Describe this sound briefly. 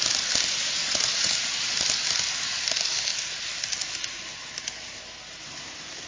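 N-gauge model train running on superelevated track: a KATO ED79 electric locomotive hauling ten coaches.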